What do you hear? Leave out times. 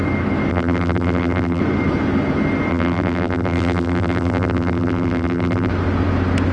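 Low steady drone of the ferry Eastern Dream's diesel engines, fading briefly a few times.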